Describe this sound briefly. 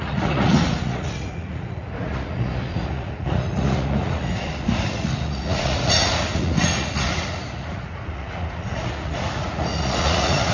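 Freight train of autorack cars rolling past: a steady rumble of steel wheels on rail, with high-pitched wheel squeal coming and going several times.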